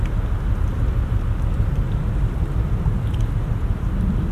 Rheinpromenade, Mannheim, Deutschland - Frachtschiff rheinaufwärts
Fluss Rhein, Wind, Wasser, Wellen, Frachtschiff Wolfgang Krieger, Vögel, urbaner Hintergrund